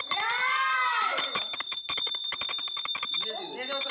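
Voices shouting in a small, echoing stairwell, with a rapid clatter of sharp clicks in the middle. A thin, steady high-pitched tone runs under it all.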